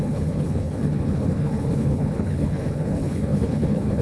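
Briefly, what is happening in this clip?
Steady low drone of a large passenger ferry's engines as the ship passes across calm water.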